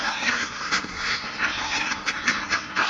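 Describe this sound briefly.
A large flock of domestic ducks quacking continuously, many calls overlapping.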